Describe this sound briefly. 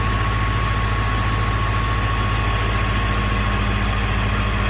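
Cummins QSB5.9 turbocharged inline-six diesel of a Tadano GR300XL-1 rough-terrain crane idling steadily.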